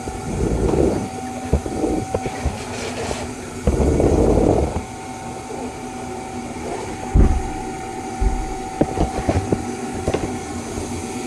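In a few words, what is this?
vacuum cleaner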